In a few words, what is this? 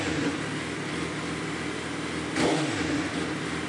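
motorcycle exhaust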